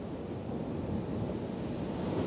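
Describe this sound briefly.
Rough sea surf breaking and washing over shoreline rocks: a continuous rushing wash that swells and ebbs.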